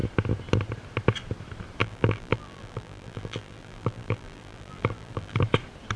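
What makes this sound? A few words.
camera handling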